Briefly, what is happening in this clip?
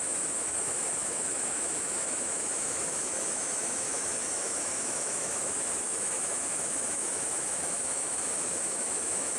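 Steady rush of stream water pouring into a rock-walled pool from a small cascade, an even hiss with no breaks.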